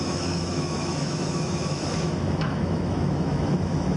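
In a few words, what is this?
ship machinery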